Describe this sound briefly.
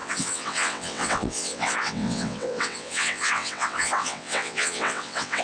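Dogs playing with plush toys: scuffling and shuffling, with a few short whines.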